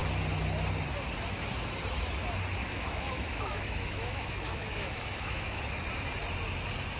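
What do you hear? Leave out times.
Outdoor city ambience.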